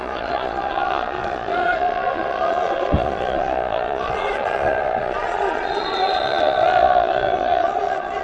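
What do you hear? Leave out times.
Voices shouting in short calls in a large arena hall during a Greco-Roman wrestling bout, over thuds and slaps from the wrestlers hand-fighting on the mat.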